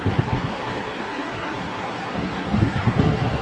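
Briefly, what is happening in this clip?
Steady rushing background noise, like a running fan, with a few soft low thumps scattered through it.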